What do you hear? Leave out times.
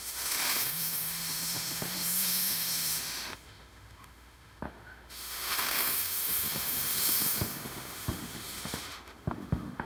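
Ground fireworks going off.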